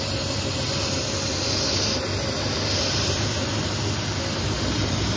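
Steady hiss of air being sucked in through a leaking, tape-patched vacuum hose on the intake manifold of a Lexus LS430's 4.3-litre V8 at idle. It eases briefly near the middle. This vacuum leak is the cause of the lean codes P0171 and P0174 on both banks.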